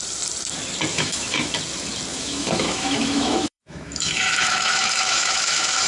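Batter-coated egg pieces frying in hot oil in a non-stick pan, with scattered light crackles and clicks. After a brief break about three and a half seconds in, a louder, steady sizzle follows as a fresh ingredient fries in the oil.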